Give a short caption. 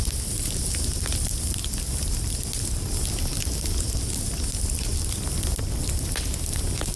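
Fire burning: a steady low rumble of flames with scattered sharp crackles and pops at irregular moments.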